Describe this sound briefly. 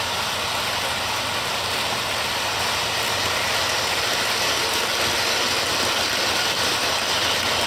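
HO scale model freight train rolling past close by.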